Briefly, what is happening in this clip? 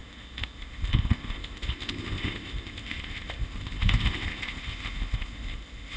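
Mountain bike rolling along a dirt trail: tyres crunching over the dirt, the bike rattling and clicking over bumps, and wind buffeting the microphone as a steady rumble with irregular thumps.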